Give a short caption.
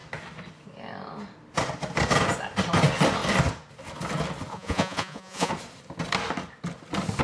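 Scissors cutting open a cardboard shipping box.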